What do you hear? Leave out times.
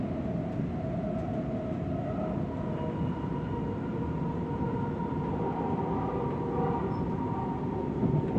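Light rail car running along the track, heard from inside the car.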